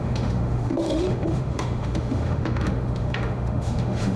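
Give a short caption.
Scattered light clicks and small clatters from a plastic juice jug and a glass being handled on a kitchen table, over a low steady hum.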